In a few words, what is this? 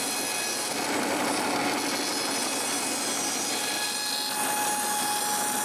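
bandsaw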